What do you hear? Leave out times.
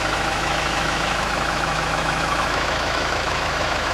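Kubota L4701 tractor's diesel engine running steadily.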